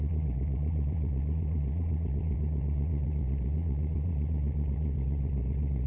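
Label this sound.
car engine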